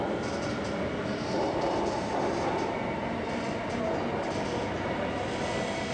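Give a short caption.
Singapore MRT Circle Line train heard from inside the car as it pulls out of an underground station into the tunnel.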